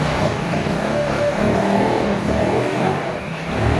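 Two-stroke moped engine revving up and down, its pitch rising and falling unevenly.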